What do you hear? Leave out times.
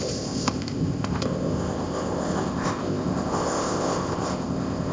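Steady low outdoor rumble.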